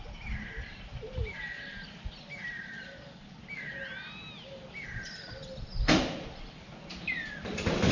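A bird calling a short falling whistled note over and over, about once a second. About six seconds in there is a sudden loud burst of noise, and near the end a longer noisy rush.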